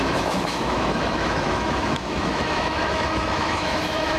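A Canadian National diesel freight train passing close by. The locomotive goes past with a steady low rumble, then covered hopper cars roll by, with a couple of sharp clanks from the wheels and couplings.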